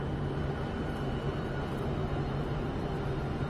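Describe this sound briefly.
Steady flight-deck noise of a Boeing 747-400 freighter on short final: rushing airflow over the cockpit with a steady low hum underneath.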